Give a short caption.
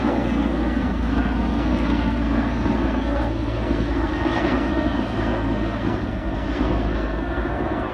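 Police helicopter flying overhead.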